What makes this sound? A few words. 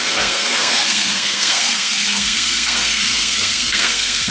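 running water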